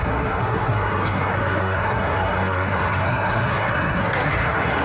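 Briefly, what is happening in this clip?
City bus pulling in to a stop: a steady rush of road and tyre noise that slowly swells as it draws up.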